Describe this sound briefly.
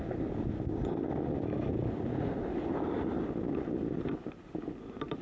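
Skis scraping and sliding over packed snow.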